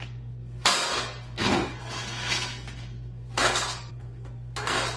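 A metal spoon and fork clinking and scraping against a stainless steel dog bowl in several short bursts, about one a second, over a steady low hum.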